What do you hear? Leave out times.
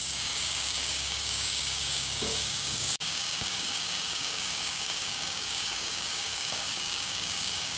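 Brinjal and crab pieces sizzling steadily in hot oil in an aluminium kadai while being stirred, with a steel spoon scraping and knocking on the pan now and then.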